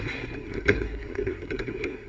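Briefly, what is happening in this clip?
Electron beam irradiator's conveyor and machinery running, heard muffled from inside a lead-shielded camera box: a low rumble under a steady hum.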